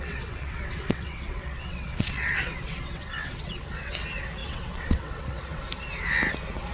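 A crow cawing twice, a few seconds apart, over a steady low background noise, with a few sharp clicks between the calls.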